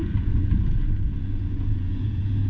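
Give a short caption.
Truck driving on a dirt trail: a steady low rumble of engine and running gear.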